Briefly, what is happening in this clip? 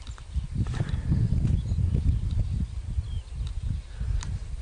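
Wind buffeting the microphone: a low, irregular rumble that swells and fades, with a few faint clicks.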